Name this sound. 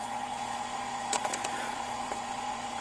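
computer mouse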